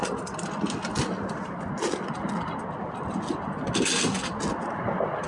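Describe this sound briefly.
Metal clinks, rattles and scrapes from handling the kayak's metal dolly and frame parts on gravel: scattered light clicks.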